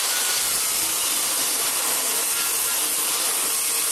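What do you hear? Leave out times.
Table saw ripping a pine board, a steady noisy cut with a wavering tone from the blade.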